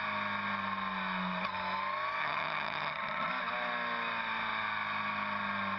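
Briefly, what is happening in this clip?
Inline-four sport motorcycle engine heard from an onboard camera, its pitch rising and falling repeatedly as the throttle and gears change, under a heavy rush of wind over the microphone.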